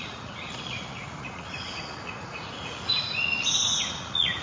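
Songbirds singing outdoors, with chirps and short whistled phrases over a steady low background rumble. Near the end one bird starts a quick series of bright down-slurred notes, about three a second.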